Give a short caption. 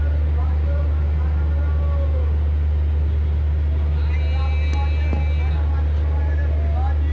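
A steady, loud low rumble runs throughout.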